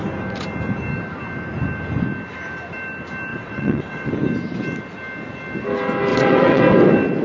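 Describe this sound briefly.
Diesel freight locomotive's multi-chime air horn.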